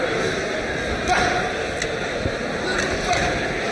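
Indoor boxing-hall crowd murmur, steady and moderate. Three brief sharp sounds stand out, at about a second and a quarter, two seconds and just past three seconds.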